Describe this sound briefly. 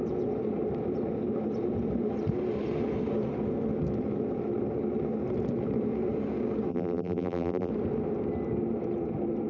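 Steady engine hum and road noise from a small vehicle being ridden at an even speed.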